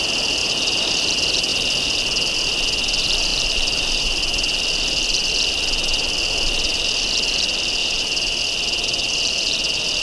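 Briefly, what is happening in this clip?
Night chorus of calling insects.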